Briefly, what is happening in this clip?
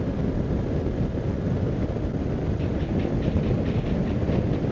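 Wind rush and engine and road noise of a motorcycle riding at road speed, picked up by a camera on the bike: a dense, steady roar with no clear engine note.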